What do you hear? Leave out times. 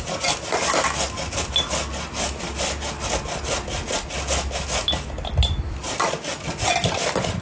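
Hand food preparation of ground meat and grated onion: long runs of rapid rubbing and scraping, with a few sharp knocks.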